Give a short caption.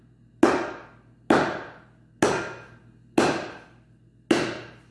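Large cleaver-like knife chopping into goat meat and bone on a steel tray.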